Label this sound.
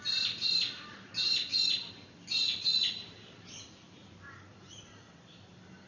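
crow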